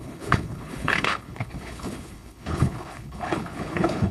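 Pillow and bedding being handled as a bed is made: a string of irregular soft rustles and swishes of fabric, with a few soft thumps as the pillow is patted into place.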